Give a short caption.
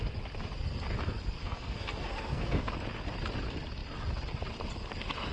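2021 Polygon T8 full-suspension mountain bike descending a rough dirt trail at speed: its tyres rumble over the dirt, and the bike clatters and rattles over roots and bumps. Wind buffets the microphone.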